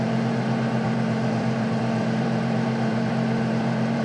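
A steady low hum with several held low tones, unchanging throughout.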